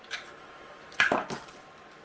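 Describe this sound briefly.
Eggs being cracked with a knife blade over a plastic bowl: a few light cracks and clicks of shell.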